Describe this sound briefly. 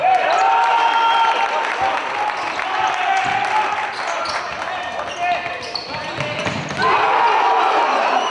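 Basketball game in a large sports hall.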